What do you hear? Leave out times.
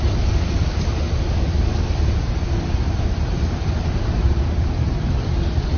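Outdoor background noise.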